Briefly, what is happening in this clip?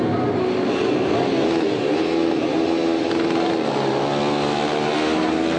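Two quad bike (ATV) engines running at a sand drag-race start line.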